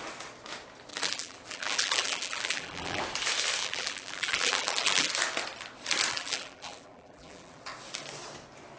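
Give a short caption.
Crinkling and crumpling of a protective covering being pulled off and handled, with scattered small clicks and taps.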